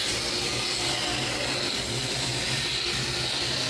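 Corrugated cardboard being cut along a corrugation line with a blade: a continuous scratchy hiss lasting about four seconds.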